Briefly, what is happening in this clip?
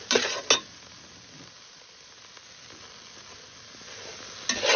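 A perforated spoon stirs and turns fresh elderberries and sugar in a stainless steel pot, making repeated scrapes and clicks against the pot and the rattle of berries.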